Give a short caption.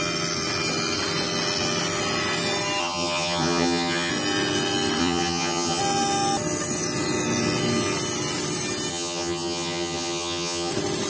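Spindle of a five-axis CNC wood router running and milling a wooden leg that turns on the machine's lathe axis, a steady machine sound without breaks.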